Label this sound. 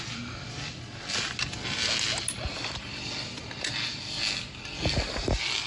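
breaker bar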